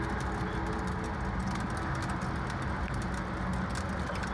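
Freezing rain and tiny ice pellets hitting an ice-crusted ledge, a dense, irregular patter of small sharp ticks over a steady low rumble.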